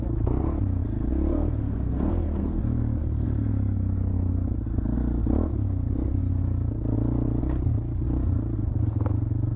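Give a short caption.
Honda CB500X's parallel-twin engine running steadily at low speed up a rutted dirt trail.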